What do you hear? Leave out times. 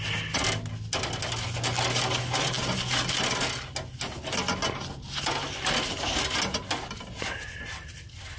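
Gloved hand unscrewing a split brass refrigerant flare nut by hand: scraping and clicking of the threads with the rustle of the work glove.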